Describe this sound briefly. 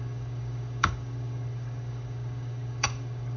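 Irregular clicks and clunks from bare manual-transmission shifter assemblies, a Maddog short-throw and a stock Dodge Neon SRT-4 shifter, as their levers are pushed through their throws by hand. A steady low hum runs underneath.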